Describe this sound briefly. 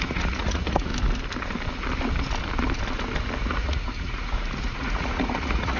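Mountain bike descending a rocky trail: knobby tyres crunching over loose rock and gravel, with the bike rattling over the bumps.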